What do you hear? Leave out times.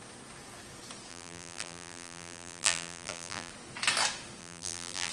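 Screwdriver working screws on a sheet-metal sterilizer cabinet.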